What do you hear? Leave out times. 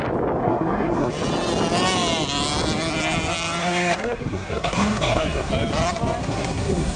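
Motocross bikes' engines revving and changing pitch as they ride round the track, under heavy wind buffeting the microphone.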